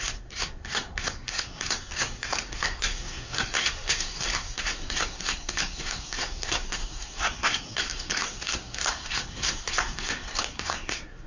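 A deck of tarot cards being shuffled by hand: a quick, uneven run of soft card clicks and flicks, several a second, that stops about a second before the end.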